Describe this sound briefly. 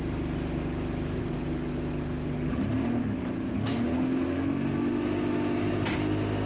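Inside a moving single-deck bus, an ADL Enviro 200: a steady low engine and road drone.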